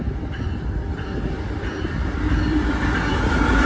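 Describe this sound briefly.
Metra commuter train passing close by.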